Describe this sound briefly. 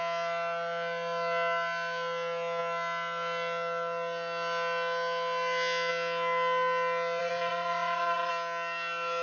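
ACA Allertor 125 tornado siren sounding a loud, steady-pitched tone while its horn rotates.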